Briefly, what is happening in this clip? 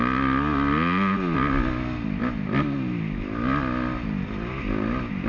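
2009 Yamaha YZ250F's four-stroke single-cylinder engine riding a motocross track, revving up and falling back over and over as the throttle is opened and closed through corners and straights, heard from a helmet-mounted camera.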